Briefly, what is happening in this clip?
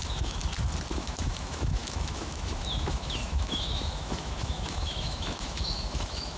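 Footsteps walking over soft, muddy ground: an uneven run of low thuds and small clicks, with no steady rhythm.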